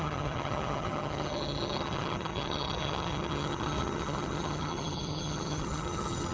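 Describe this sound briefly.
Recovery winch hauling under load to pull a mud-stuck Land Rover out, over a vehicle engine running steadily.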